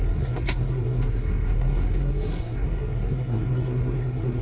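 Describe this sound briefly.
Tractor engine running steadily, heard from inside the cab.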